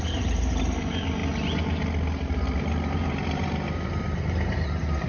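Heavy multi-axle dump truck's diesel engine running steadily with a low rumble.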